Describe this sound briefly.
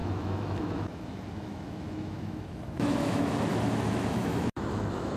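Outdoor city ambience: a steady rumble of distant traffic with wind on the microphone.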